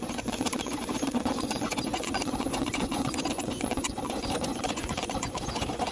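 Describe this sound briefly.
Voltera solder-paste dispensing machine running, its motors driving the dispensing head over the board: a continuous, fast mechanical clatter of closely packed ticks over a steady hum.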